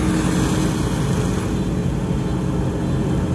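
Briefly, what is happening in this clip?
Kubota ZR6130 combine harvester running as it cuts rice: a steady diesel-engine and machinery hum with a held droning tone.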